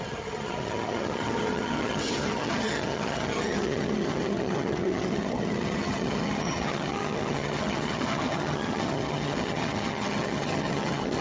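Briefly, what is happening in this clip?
A DB Class 66 diesel freight locomotive, its two-stroke V12 engine running, passes close by.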